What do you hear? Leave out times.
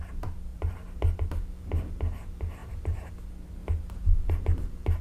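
Stylus tapping and sliding on a tablet's glass screen as words are handwritten.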